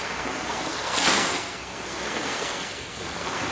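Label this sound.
surf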